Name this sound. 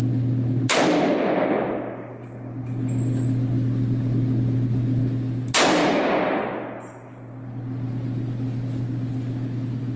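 rifle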